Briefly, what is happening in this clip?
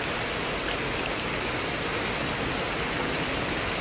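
Heavy tropical rain pouring steadily onto foliage and a roof, with water streaming off the roof edge; an even, unbroken hiss.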